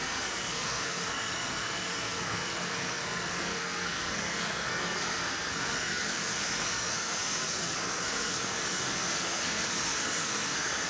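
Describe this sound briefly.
Steady industrial machinery noise on a copper tube factory floor: an even hiss with a faint high whine and a low hum.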